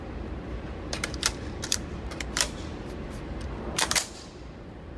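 Sharp metallic clicks and clacks of a B&T KH9 9mm pistol being handled and readied. A scatter of clicks comes over about a second and a half, then a louder double clack about four seconds in, over a low steady hum.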